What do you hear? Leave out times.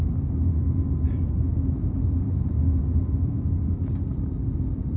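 Steady rumble of an Airbus A321neo's engines and airflow inside the cabin during takeoff and climb-out.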